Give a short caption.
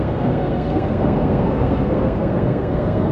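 Kurogane Line freight train rolling across a steel bridge: a steady rumble of wagons on the rails.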